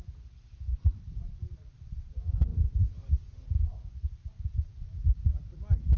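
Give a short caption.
Handheld microphone handling noise: irregular low thumps and rumbles as the mic is carried and handed to an audience member. Faint voices murmur in the room in between.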